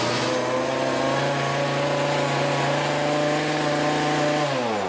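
Stihl KM56 Kombi's small two-stroke engine, freshly pull-started on half choke, running at a steady speed. Near the end the pitch falls and the engine winds down to a stop.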